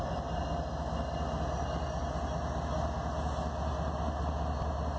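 Norfolk Southern diesel freight locomotive running with a steady low engine rumble as it approaches slowly.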